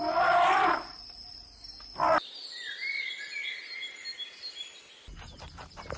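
A loud animal call lasting about a second, then a short burst, then birds chirping in short gliding phrases, with a run of quick clicks near the end.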